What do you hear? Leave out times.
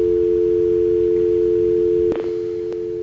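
Telephone tones heard through a phone held to the ear.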